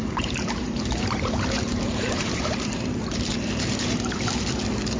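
Shallow seawater sloshing and splashing lightly around a hand groping in the sandy bottom for clams, with small scattered drips and splashes. A steady low hum runs underneath.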